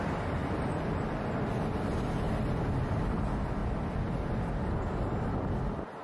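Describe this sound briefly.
Steady rush of road and wind noise from a car driving at speed on a highway, with wind buffeting the microphone; the low rumble dips away briefly several times.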